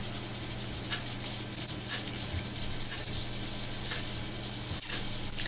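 Several scattered clicks of a computer mouse, irregularly spaced, over a steady low electrical hum.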